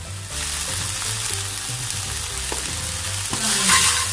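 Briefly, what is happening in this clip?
Minced chicken and vegetable filling sizzling in a hot frying pan while a spatula stirs it and scrapes the pan.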